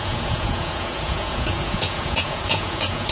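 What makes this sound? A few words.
pliers tapping wrench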